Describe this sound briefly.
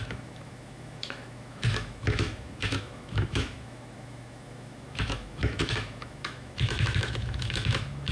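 Typing on a computer keyboard: irregular keystrokes in short runs, with brief pauses between them.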